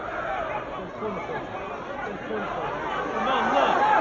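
Football crowd in the stands: many voices talking and calling out at once, none clearly made out, growing louder near the end.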